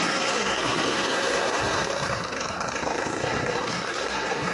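Lionel Commodore Vanderbilt toy train running on three-rail tinplate track: the locomotive's electric motor whirring and the wheels and freight cars rattling along the rails. It is loudest in the first two seconds as the locomotive goes by, then steadier and a little quieter as the cars pass.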